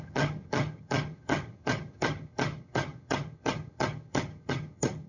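A hammer tapping a steel punch about three times a second, about fifteen sharp metallic strikes, driving the old mainwheel bushing out of a brass clock plate set on a steel staking anvil. The strikes stop about five seconds in, as the bushing comes free.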